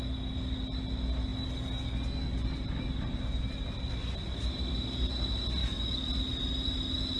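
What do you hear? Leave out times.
Steady low drone of a fishing boat's engine and machinery heard inside the cabin, with a constant low hum and a high whine running over it.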